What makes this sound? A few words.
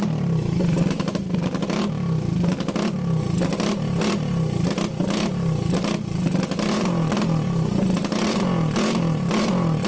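motorcycle engine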